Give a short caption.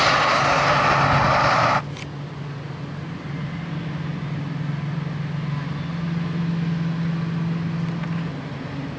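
Farm tractor pulling a silage tipping trailer past at speed: loud engine and running noise with a steady whine.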